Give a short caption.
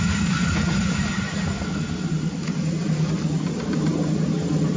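Diesel train.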